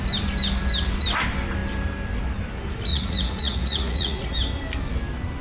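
A bird repeating a short, high chirp about six times half a second in two runs, the first stopping about a second in and the second coming about two and a half seconds in. A single sharp click sounds about a second in.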